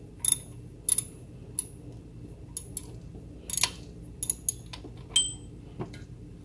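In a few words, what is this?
hand tool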